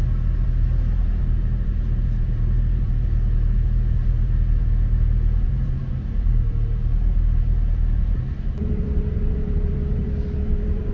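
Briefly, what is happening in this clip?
Diesel passenger train heard from inside the carriage while running: a steady engine drone over a low rumble from the wheels and track.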